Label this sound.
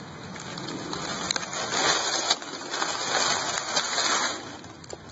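leaves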